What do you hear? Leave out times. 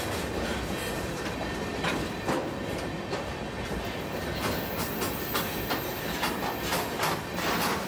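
Freight train tank cars rolling past close by, a steady rumble of wheels with repeated clacks as the trucks cross rail joints.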